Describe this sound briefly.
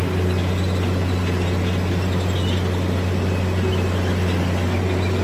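Bulldozer's diesel engine running at steady revs, a low, even drone that does not let up.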